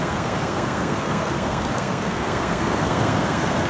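Steady rain on the plastic sheeting of a polytunnel greenhouse, an even hiss.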